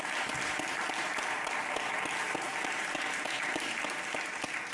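Audience applauding, dense rapid hand claps with a few sharper, closer ones standing out; the applause fades near the end.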